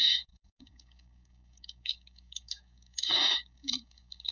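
A man sneezing repeatedly with allergies: a short sneeze right at the start, a fuller one about three seconds in, and another just before the end, with faint small clicks in between.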